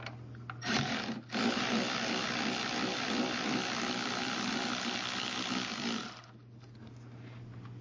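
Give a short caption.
A power tool driving a 13 mm socket, spinning a bolt loose: a short burst.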